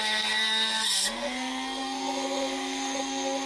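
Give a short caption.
Dremel rotary tool with a cut-off disc running at high speed, a steady whine whose pitch sags as the disc bites into the plastic speed-controller case.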